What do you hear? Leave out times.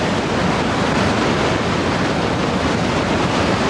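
Heavy whitewater rapids rushing, a steady, unbroken noise that does not rise or fall.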